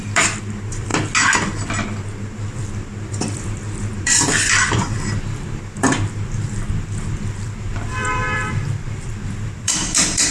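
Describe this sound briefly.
Metal spoon scraping and clinking against an aluminium pot while stirring and tossing macaroni, in irregular strokes.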